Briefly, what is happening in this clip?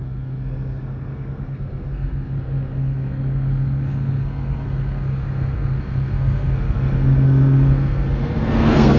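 Ford Mustang Mach 1 4.6-litre V8 engines running on the road, heard from inside one car's cabin.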